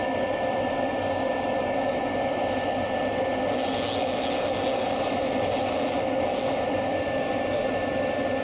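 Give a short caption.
Wood lathe running with a steady whine while abrasive paper rubs on a spinning juniper spatula.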